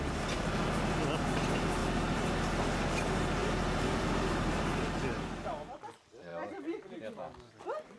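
Tractor engine running steadily under way, a low even hum with a rumble of noise over it, cutting off suddenly about six seconds in. Voices follow.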